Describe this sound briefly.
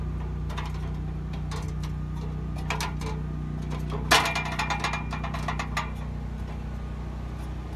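John Deere 1640 tractor's three-cylinder diesel engine idling steadily.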